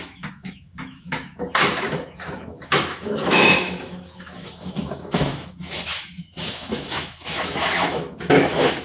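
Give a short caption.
Irregular knocks, clanks and rustling from someone handling a lawn tractor by hand, with no engine heard running.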